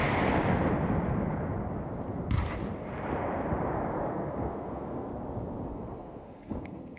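Shots from a hunter's scoped gun, with their sound rolling back from across a wooded valley. The crack of a shot fired just before is still dying away, a second shot comes about two seconds in and fades slowly over several seconds, and there is a fainter crack near the end.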